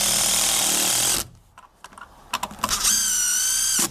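DeWalt 18V XR cordless drill driver driving screws into a timber butt block. One steady run stops about one and a half seconds in; a second, shorter run starts about three seconds in with a whine that rises and then holds.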